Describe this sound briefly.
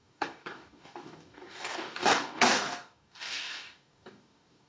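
Hard plastic and metal objects clattering and rattling as a plastic toolbox is handled and rummaged through.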